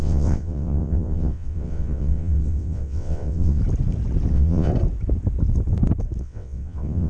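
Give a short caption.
Wind buffeting an action-camera microphone on a small boat on choppy water, a dense low rumble with water sloshing against the hull.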